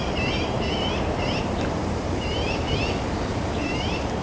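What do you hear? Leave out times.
A small songbird calling repeatedly: short, high, upward-sweeping chirps, some single and some in quick clusters, at irregular intervals over a steady outdoor hiss.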